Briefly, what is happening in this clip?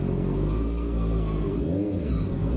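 Honda CB650R's inline-four engine running at low speed as the motorcycle is ridden slowly.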